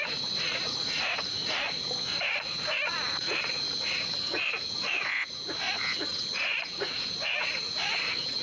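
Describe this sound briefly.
Wildlife chorus.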